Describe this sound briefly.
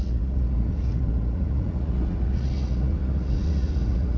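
Fishing boat's engine running steadily at anchor, a loud, even low drone.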